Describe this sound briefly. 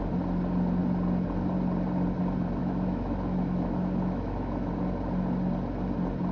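Porsche 911 GT3 (991) engine, a flat-six, running at a steady speed and heard inside the cabin as a constant drone with a strong low hum. This is the in-cabin exhaust drone being measured after sound-deadening mat was laid over the rear deck area, which leaves it only slightly quieter.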